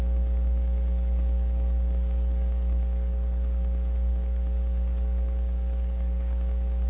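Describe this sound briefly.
Steady electrical mains hum with a faint buzz of higher overtones, unchanging throughout.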